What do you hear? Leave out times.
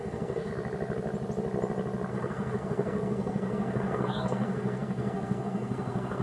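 An engine running steadily.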